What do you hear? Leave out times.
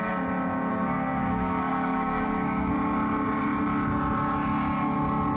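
Horn of the Murray Princess paddle steamer sounding one long, loud blast, a steady chord of several fixed tones.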